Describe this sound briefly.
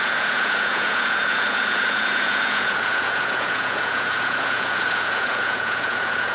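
BMW R1200GS flat-twin boxer engine running at steady cruising speed under loud wind rush, with a steady high whine.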